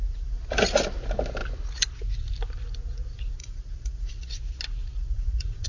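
Small sheet-metal hot surface ignitor mounting bracket pieces being handled, giving a string of light metallic clicks and a brief scrape about half a second in, over a steady low hum.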